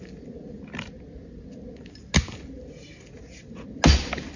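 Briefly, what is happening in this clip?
Axe chopping into a rotten, dead tree snag.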